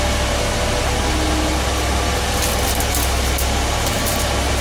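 A steady low hum, with a few faint light clicks near the middle.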